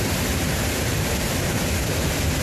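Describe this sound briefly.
Steady, even rushing noise of the open-air surroundings, strongest in the low end, with no distinct events.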